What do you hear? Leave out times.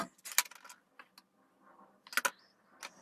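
Hand file rasping on metal at the front-sight dovetail notch of a rifle barrel, in fast steady strokes.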